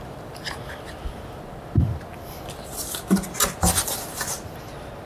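Handling sounds: a single dull thump about one and a half seconds in, then a cluster of rubs, squeaks and clicks from polystyrene foam packaging as its top insert is lifted off the box.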